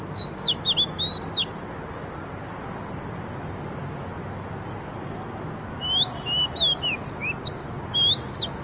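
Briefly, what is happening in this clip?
Oriental magpie-robin singing.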